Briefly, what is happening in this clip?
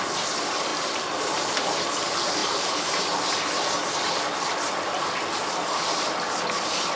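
Water spraying steadily from a hose sprayer through a wet dog's coat and into a stainless steel grooming tub: an even hiss throughout.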